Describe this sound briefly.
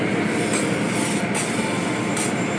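Automatic car wash running: large rotating cloth brushes scrub a car amid a steady wash of machinery and water noise.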